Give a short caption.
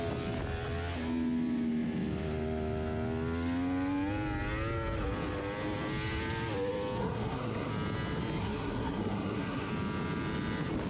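Yamaha R1 inline-four sport-bike engine at racing speed, its pitch climbing hard under throttle and dropping on braking and downshifts several times, over a steady rush of wind noise.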